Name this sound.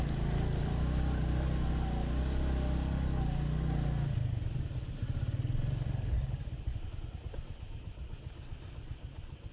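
motorcycle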